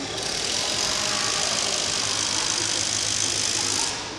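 A steady, high-pitched rushing hiss that starts just after the beginning and cuts off abruptly about four seconds in.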